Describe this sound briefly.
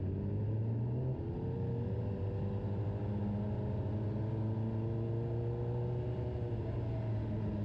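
Honda CBR600RR inline-four engine heard onboard at pit-lane speed, its pitch rising and falling gently with the throttle and gear changes.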